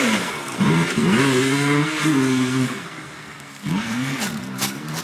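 Single-cylinder ATV engine revving as the quad rides off, the pitch climbing, holding and dropping several times, fading after about three seconds.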